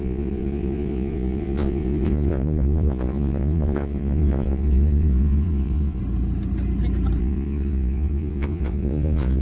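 Car engine idling with a steady hum, then revving up about two seconds in and running unevenly at higher revs. A few sharp knocks sound over it.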